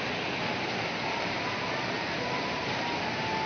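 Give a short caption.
Steady rushing of a swollen, muddy river in flood, a dense even noise that does not change.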